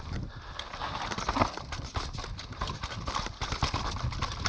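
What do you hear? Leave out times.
Mountain bike descending a rooty dirt trail: tyres knocking and skidding over roots and loose dirt, the bike rattling constantly over a steady low rumble.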